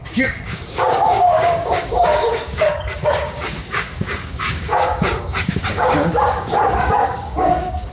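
Dog giving a run of short, high yips and whines, from about half a second in until near the end.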